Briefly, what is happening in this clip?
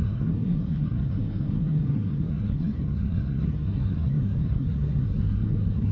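Steady low rumble of a moving car, its engine and tyres heard from inside the car.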